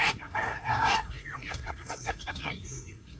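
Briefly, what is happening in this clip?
Natal spurfowls feeding on the ground, with soft clucks, chirps and pecking clicks.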